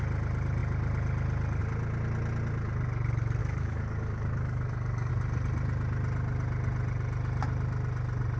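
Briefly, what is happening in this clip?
Tractor engine running steadily, turning a home-built tractor-mounted earth auger through its PTO shaft as it bores into clay soil.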